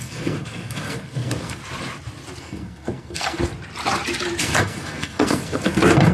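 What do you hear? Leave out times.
Wet rag wiping down a wooden wall with water: irregular rubbing and swishing.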